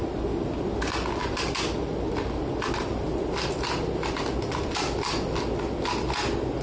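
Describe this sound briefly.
Plastic speed-cube puzzle being turned by hand: quick runs of sharp clicking as the layers snap round.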